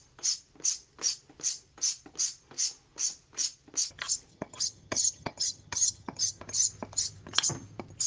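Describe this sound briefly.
Straight razor stroked back and forth along a hanging strop.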